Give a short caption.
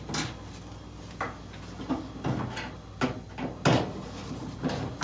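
Irregular small clicks and knocks of a screwdriver working the screws out of a Samsung front-loading washer's door latch.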